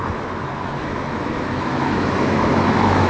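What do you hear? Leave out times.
A motor vehicle passing on the street.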